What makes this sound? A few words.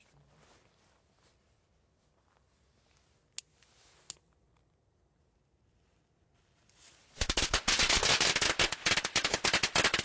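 firecracker string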